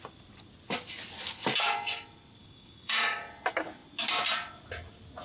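Stainless steel bowl and wire grate of a portable round charcoal grill knocking and clanking against each other and the wooden table as they are unpacked, several sharp metal knocks with a brief ring, the loudest about three seconds in.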